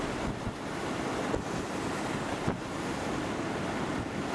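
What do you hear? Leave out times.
Hurricane wind blowing hard across the microphone over choppy, whitecapped water, with waves splashing over a flooded dock edge. Loud and steady, with a few brief louder peaks.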